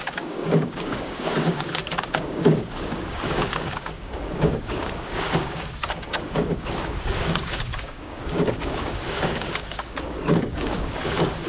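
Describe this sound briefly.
Quad sculling boat being rowed: wind buffeting the microphone and water rushing past.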